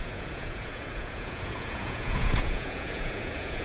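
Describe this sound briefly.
Heavy surf breaking on rocks: a steady roar of white water.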